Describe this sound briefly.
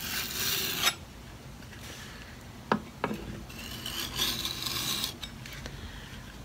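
Metal putty knife dragged flat across a painted wooden drawer front, smearing on a thin layer of paint.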